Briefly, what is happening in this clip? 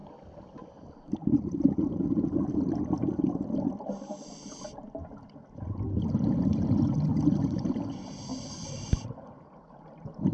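Scuba diver breathing through a regulator underwater.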